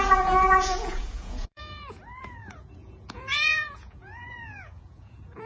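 A cat's long yowl held steady on one pitch, stopping suddenly after about a second and a half. Then several short cat meows follow, each rising and falling in pitch, with a louder one near the middle.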